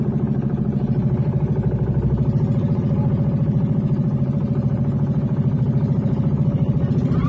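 Small motor bangka's engine running steadily with a fast, even putter while the boat is underway.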